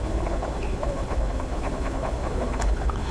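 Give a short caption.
Stylus writing on a graphics tablet: faint irregular taps and short scratches, over a steady low hum.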